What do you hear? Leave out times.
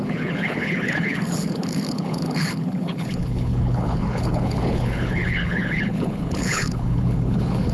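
Shimano Stradic SW 5000 XG spinning reel being cranked, its handle turning in short spells, over a steady low hum and wind on the microphone.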